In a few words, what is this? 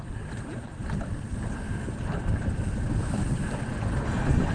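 boat motor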